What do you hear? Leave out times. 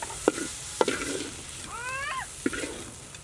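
Metal spatula scraping and knocking against a steel wok as fried snails are scooped out onto a plate, over the hiss of the hot pan.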